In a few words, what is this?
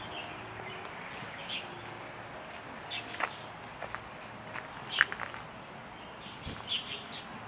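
bird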